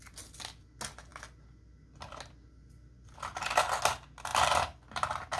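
Rummaging through small cases of craft supplies: several short clatters, then longer, louder stretches of rattling and shuffling from about halfway through.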